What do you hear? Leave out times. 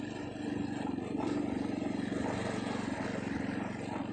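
TrailMaster MB200 mini bike's 196cc single-cylinder four-stroke engine running under way, its note holding fairly steady.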